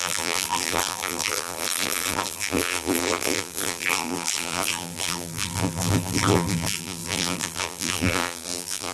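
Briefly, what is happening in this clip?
Two people eating spicy instant noodles with forks: chewing, forks clicking and scraping on steel plates, and a few loud slurps of noodles.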